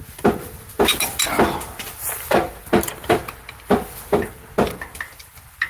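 Irregular sharp metallic clicks and knocks, a few a second, from a ratchet wrench being worked against a seized plug on a Caterpillar 983B track loader.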